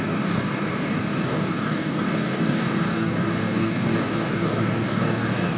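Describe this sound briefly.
Cabin noise of a Cessna 414's twin piston engines and propellers on final approach: a steady drone.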